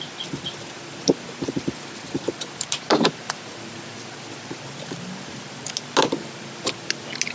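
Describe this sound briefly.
Light clicks and taps from handling craft materials on a cardboard base: a felt-tip marker and a hot glue gun being picked up and used.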